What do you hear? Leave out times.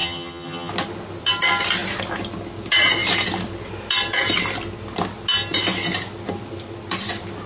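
Metal spoon clinking and scraping against a metal pot as fried balushahi are turned in warm sugar syrup.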